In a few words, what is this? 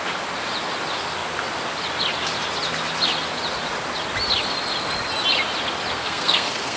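bird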